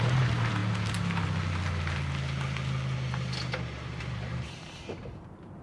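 Honda CR-V's engine running as the SUV rolls in over gravel and comes to a stop, its hum dipping in pitch early on over the crunch of the tyres. The engine shuts off about four and a half seconds in, leaving a few faint clicks as the driver's door opens.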